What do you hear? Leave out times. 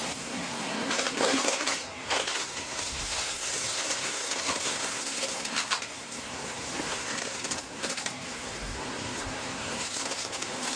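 Shark upright vacuum cleaner running over carpet: a steady motor hum under constant crackling and rattling as grit and small debris are crunched and sucked up.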